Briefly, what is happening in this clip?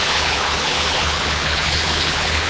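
Heavy downpour of rain, a steady dense hiss, with a steady low rumble underneath.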